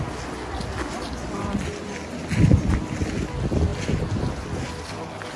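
Wind gusting on the microphone, with gusts strongest about halfway through, over a steady rush of river water running through rapids.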